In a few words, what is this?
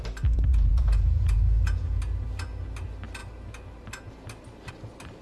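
clock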